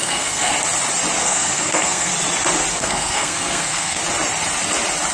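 Batter-coated potato fingers sizzling steadily as they deep-fry in very hot oil in a kadhai, stirred with a perforated skimmer: the high-heat second fry (flash fry) that makes them crisp. Two light clicks come about two seconds in.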